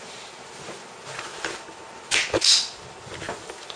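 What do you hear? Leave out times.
Camera handling noise: scattered knocks, bumps and rustles as a hand-held camera is picked up and carried.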